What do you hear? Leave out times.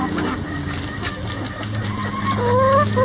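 A flock of hens clucking and making short rising calls as they crowd and peck at a hanging cabbage.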